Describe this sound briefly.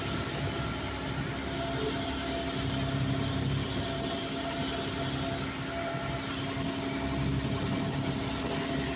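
Motor yacht under way: its engine drones steadily with several fixed humming tones, over a constant rush of water from the wake.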